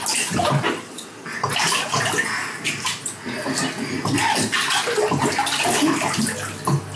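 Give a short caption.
A baby splashing and slapping the water in a bathtub with its hands: irregular splashes.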